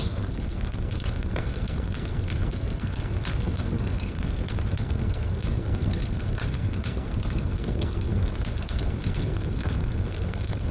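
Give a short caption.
A fire crackling: irregular sharp pops and snaps over a steady low rumble.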